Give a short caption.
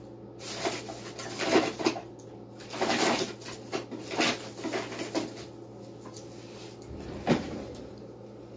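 Intermittent rustling and handling noises, with one sharp click late on, over a faint steady hum.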